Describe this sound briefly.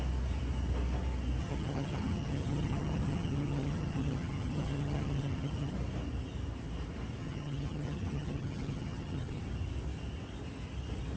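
Open sightseeing rail cart running through a railway tunnel: a steady engine drone and a low rumble of wheels on the rails, echoing off the tunnel walls.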